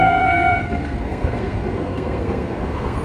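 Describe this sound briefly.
Japanese level-crossing warning bell ringing.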